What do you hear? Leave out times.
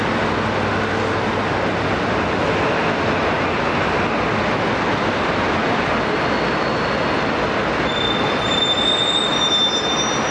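Loud, steady rushing and rumbling noise.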